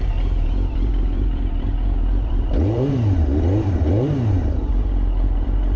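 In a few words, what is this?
motorcycle engine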